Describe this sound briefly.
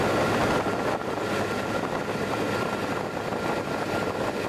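Light aircraft's piston engine and propeller droning steadily in cruise, heard from inside the cabin over a constant rush of air noise.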